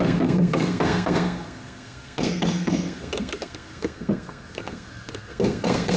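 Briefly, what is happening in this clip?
Tool work on a car seat's mounting bolts: several bursts of rapid clicking and knocking.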